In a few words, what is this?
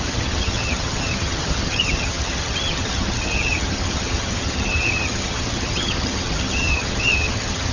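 bird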